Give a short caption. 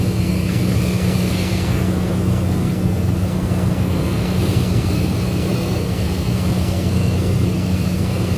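Ship's engine droning steadily.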